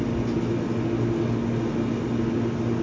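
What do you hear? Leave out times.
A steady low hum throughout, with faint light clicks as a phone and its clear plastic case are handled.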